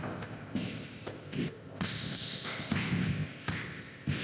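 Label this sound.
basketball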